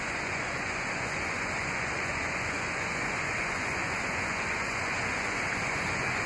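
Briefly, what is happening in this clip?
Rushing river water, a steady loud hiss of flowing water.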